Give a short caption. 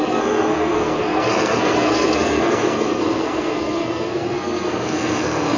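A field of Thunder Car race cars running laps on a short paved oval.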